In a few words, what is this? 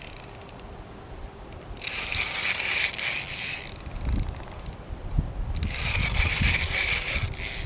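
fishing reel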